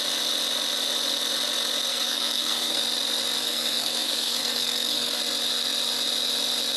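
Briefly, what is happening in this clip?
Sherline benchtop milling machine running with a steady high whine as its cutter faces a plain steel plate.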